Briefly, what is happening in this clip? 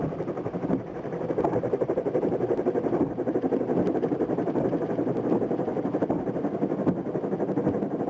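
Automatic car wash heard from inside the car. Rotating wash brushes slap against the body and glass in a run of irregular knocks over a rushing noise.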